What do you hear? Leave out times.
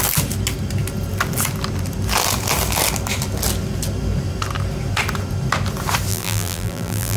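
Plastic wrapping on a CD jewel case crinkling and tearing in short bursts as it is unwrapped, mixed with sharp clicks of the plastic case being handled and opened.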